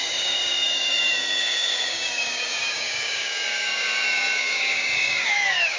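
Cordless drill with a socket driving a 10-inch lag screw into a wooden post, its motor running hard under load and slowly falling in pitch as the screw goes deeper. About five and a half seconds in, the pitch drops sharply and the drill winds down and stops.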